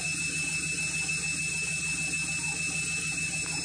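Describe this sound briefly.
Front-loading washing machine running at a steady speed: an even motor hum with a thin high-pitched whine over it and no knocking.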